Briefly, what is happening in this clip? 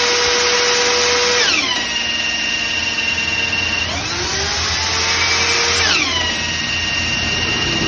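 Small bench motor spinning a Jeep Grand Cherokee WJ alternator with a steady whine whose pitch drops and rises again several times as the jumper wire is touched on and off the alternator's field pin. The alternator's generating load comes and goes on the motor.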